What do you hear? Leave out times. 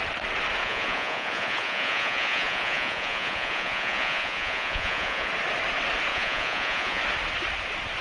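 Steady rush of water along the hull of a Tayana 55 sailboat heeled over under sail, with wind buffeting the microphone.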